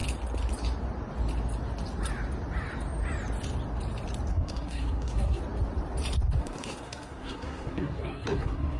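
A bird calling twice in quick succession about two seconds in, over a low steady rumble of wind and camera handling. There are a few light clicks and a dull bump a little past the middle.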